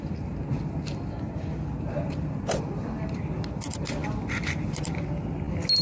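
Small metal parts of a magnetic contactor clinking as they are handled and set down: one sharp click, then two quick pairs of metallic clicks, over a faint low hum. Near the end a high steady tone sounds for over a second along with a louder rattle.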